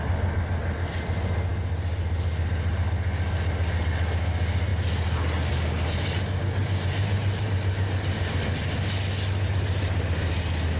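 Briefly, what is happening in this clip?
A Norfolk Southern freight train led by three diesel locomotives, their engines running with a steady low drone.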